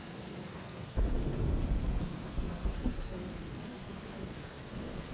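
Steady rain with a roll of thunder that breaks in suddenly about half a second in and rumbles on unevenly.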